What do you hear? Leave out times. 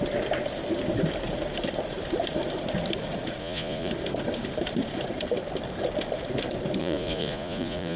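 Underwater sound picked up by an action camera in its waterproof housing: a steady, muffled hum with scattered irregular clicks and crackles.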